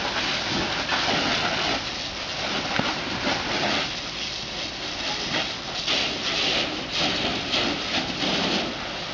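Water from a fire hose spraying onto burning debris, a loud hiss of spray and steam that surges and eases every second or so.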